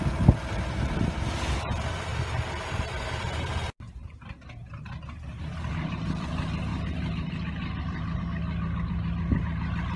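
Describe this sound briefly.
Inboard engine of a 1941 wooden Chris-Craft runabout running slowly offshore, with gusts of wind buffeting the microphone.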